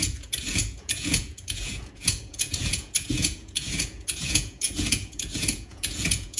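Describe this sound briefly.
Hand vegetable peeler scraping the skin off white asparagus spears on a wooden cutting board.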